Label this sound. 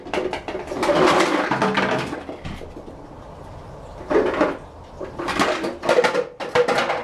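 toys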